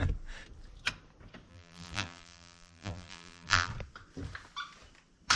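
Wooden fire-lookout cabin door being handled and footsteps going in across the floor: a string of irregular knocks and thumps, the loudest about three and a half seconds in and near the end.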